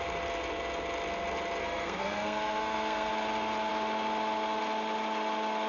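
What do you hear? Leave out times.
Electric mixer grinder running, grinding coconut chutney ingredients with a little water into a paste.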